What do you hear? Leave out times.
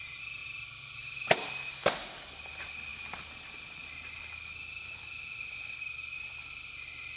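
A Hoyt Helix Ultra compound bow is shot.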